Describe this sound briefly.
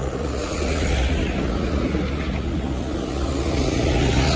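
Street traffic: motor vehicles running and passing under a steady low rumble. Several passes swell and fade.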